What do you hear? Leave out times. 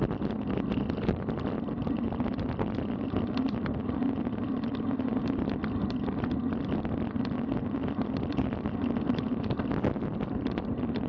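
Wind rushing over a bike-mounted camera's microphone, with road-bike tyres running on asphalt at speed, a steady rushing noise broken by frequent small clicks and knocks from the road and the bike.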